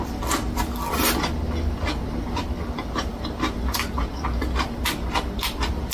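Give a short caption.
A person chewing food close to the microphone: irregular crisp crunches and wet clicks of the mouth.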